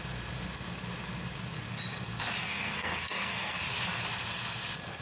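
Masala gravy frying gently in an aluminium kadhai on a low gas flame, with a steel spoon stirring and scraping against the pan; a couple of sharp scrapes come about two and a half seconds in.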